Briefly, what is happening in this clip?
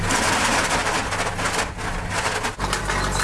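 Homemade electric can shredder chewing through aluminium beer cans: a dense crackling crunch full of sharp ticks over a low motor hum.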